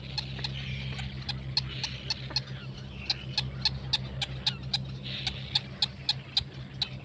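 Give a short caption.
Black-crowned night heron nestlings calling.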